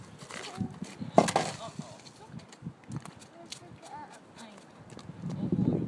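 A small snow shovel knocking and scraping on an asphalt driveway, with one loud clatter about one and a half seconds in, among footsteps in slush.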